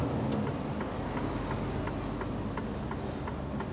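Mercedes-Benz Actros lorry cab on the move: steady engine and road rumble, with the turn-signal indicator ticking quickly and regularly over it.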